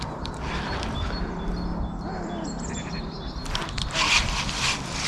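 Outdoor riverbank ambience: wind rumbling on the microphone, with a few faint bird chirps, then louder scratchy noise from about three and a half seconds in.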